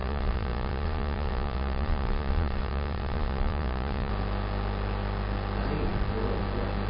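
Steady electrical mains hum with hiss: a low, unchanging buzz from the recording setup picking up electrical interference.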